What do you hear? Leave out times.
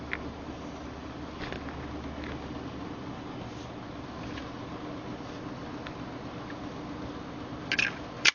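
Springfield Armory Hellcat 9mm pistol firing eleven shots, each a sharp crack with a short ringing tail.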